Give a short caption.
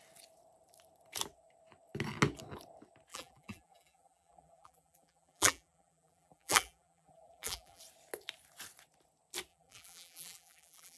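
Hands kneading, stretching and poking glossy slime: sticky crackling and squelching broken by many sharp, irregular pops, thickest in two busy spells.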